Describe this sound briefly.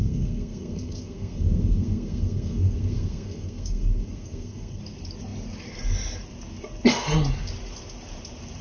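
Rain falling during a night thunderstorm.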